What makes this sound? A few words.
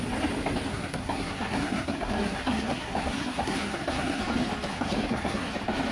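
passenger train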